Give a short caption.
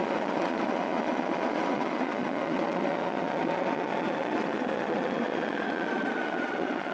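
Honda ST1100's V4 engine pulling away and accelerating.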